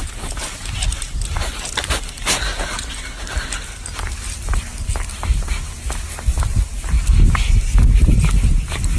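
Footsteps on pavement with wind rumbling on a phone microphone, the rumble loudest about six and a half to eight and a half seconds in, and a scatter of light ticks.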